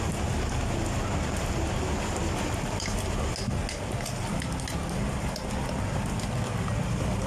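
Steady hiss of heavy rain, with a few light clicks and taps of utensils and a plastic pitcher being handled about two and a half to five and a half seconds in.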